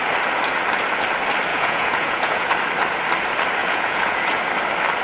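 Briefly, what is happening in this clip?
Audience applauding.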